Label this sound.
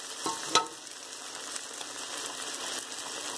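frying pan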